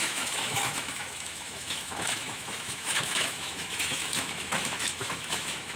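Goats tearing and chewing banana leaves: irregular crisp rustling and snapping, a few sharp crackles at uneven intervals.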